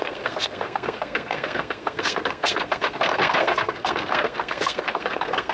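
Horse-drawn carriage going by on a cobbled street: hooves clip-clopping and wheels clattering over the stones. The clatter is loudest about three seconds in.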